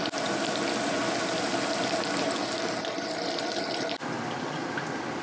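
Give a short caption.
Marinated pork chops deep-frying in a pan of hot oil at medium heat for their first fry: a steady sizzle, broken by a few abrupt brief dips.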